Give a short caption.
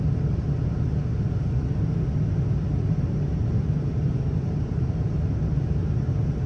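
Steady low rumble of a Boeing 787-9 airliner cabin, a dense noise without distinct tones.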